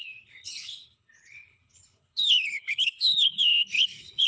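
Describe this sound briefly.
Oriental magpie-robin (kacer) singing loudly in repeated phrases of varied whistles and rapid twittering notes.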